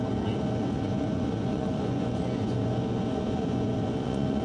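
Cabin noise of a Bombardier CRJ-200's rear-mounted GE CF34 turbofan engines during the climb: a loud, even rush with a few steady whining tones above it.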